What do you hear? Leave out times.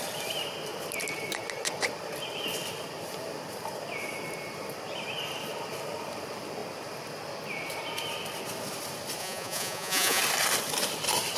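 Dry leaves crackling and rustling on the forest floor.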